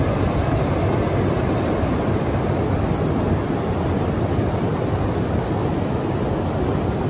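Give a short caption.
A fast mountain creek rushing over rocks: a steady, unbroken rush of white water.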